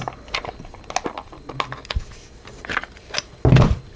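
A sealed hard plastic trading-card case being opened and the stack of cards handled: scattered small plastic clicks and crackles, with a louder crackle about three and a half seconds in.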